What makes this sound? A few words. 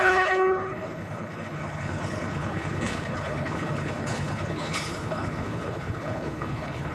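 freight train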